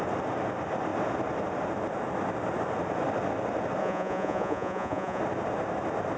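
Steady cabin noise of an airliner in flight: the jet engines and rushing airflow heard from inside the passenger cabin, an even, unbroken drone.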